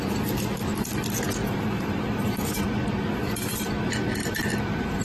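Sliced almonds shaken from a small ceramic dish onto a dinner plate, making a few faint, light clicks and rustles in the second half over a steady low hum.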